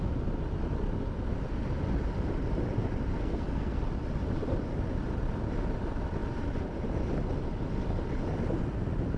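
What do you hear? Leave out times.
Bajaj Pulsar RS200 motorcycle riding at a steady cruise, its single-cylinder engine running evenly under a constant rush of wind on the camera's microphone.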